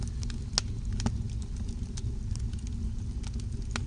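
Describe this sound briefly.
Wood fire burning in the firebox of a homemade steel-drum sand-battery heater, well established after about half an hour: sharp crackles and pops over a low steady rumble.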